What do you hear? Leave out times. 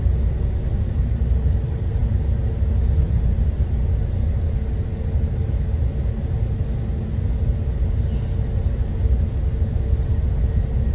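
Double-decker bus's engine idling, heard from inside the cabin as a steady low rumble.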